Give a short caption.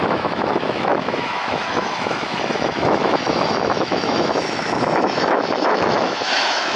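Airbus A330 jet airliner passing low on landing approach with gear down.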